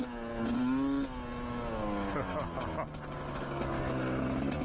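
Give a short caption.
GPX Moto TSE250R single-cylinder four-stroke dual-sport engine under way, its exhaust fitted with a FISCH spark arrestor insert. The revs rise and fall repeatedly as the bike is ridden over rough ground.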